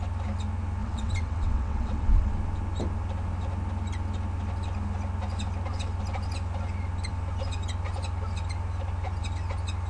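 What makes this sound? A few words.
falcon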